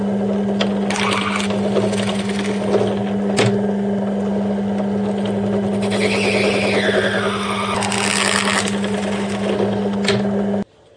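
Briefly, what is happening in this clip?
A few light clicks.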